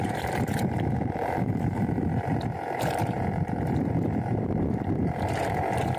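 Wind buffeting the microphone and choppy water slapping a small fishing boat, with a steady hum underneath and a few light knocks.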